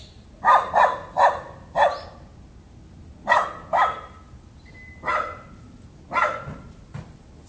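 A dog barking repeatedly: about nine short, sharp barks in loose groups of one to three, spaced irregularly. This is the persistent nuisance barking of a household dog.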